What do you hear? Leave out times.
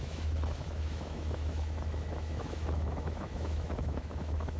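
Engine of a small open motorboat running steadily as a low drone, with wind buffeting the microphone and water rushing past the hull.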